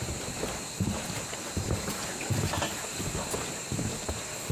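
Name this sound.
footsteps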